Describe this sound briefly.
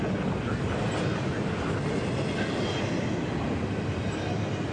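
Double-stack container well cars of a freight train rolling past at speed: a steady loud rumble of steel wheels on rail.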